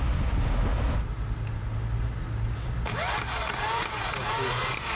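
Truck self-starter motor bench-tested on battery cables, spinning up with a loud whine for about two seconds starting about three seconds in, after its repair. A low rumble runs underneath in the first second.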